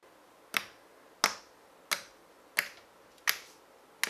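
Fingertips poking into soft green slime, each poke giving a sharp pop. There are five pops about two-thirds of a second apart, the first a little under a second in.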